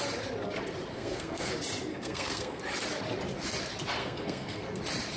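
C. P. & J. Lauson 'Badger' 12 hp single-cylinder hit-and-miss gas engine running, with sharp clicks and knocks from its valve gear and make-and-break igniter at irregular intervals, the loudest about one and a half seconds in.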